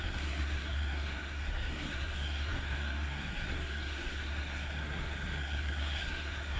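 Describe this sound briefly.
Sport-fishing boat's engine running steadily under way, a constant low hum heard from inside the wheelhouse cabin, with a steady hiss of water and wind over it.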